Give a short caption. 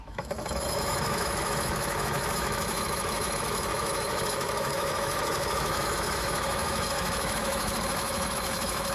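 Motor-driven meat grinder starting up and running with a steady whine.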